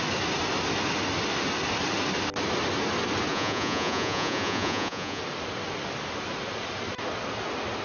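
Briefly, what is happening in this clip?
Mountain stream rushing over boulders and small cascades, a steady hiss of water.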